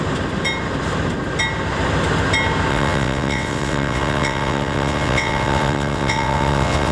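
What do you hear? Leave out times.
Amtrak GE P42DC diesel locomotive departing.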